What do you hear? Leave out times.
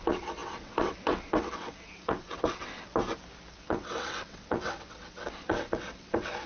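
Chalk writing on a blackboard: a quick, uneven series of sharp taps and short scratches as letters are formed.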